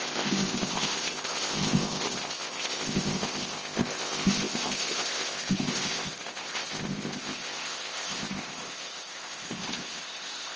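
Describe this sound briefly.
Heavy hail falling, a dense steady hiss of hailstones striking the ground and vehicles.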